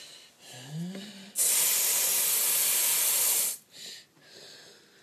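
Aerosol spray can hissing in one continuous blast of about two seconds that starts and stops abruptly, spraying mist. Just before it, a voice hums a short rising note.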